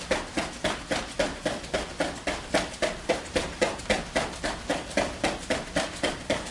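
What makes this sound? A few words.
footsteps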